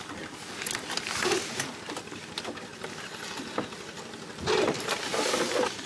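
Hands handling float-fishing tackle: scattered light clicks and taps, then a short rustle near the end.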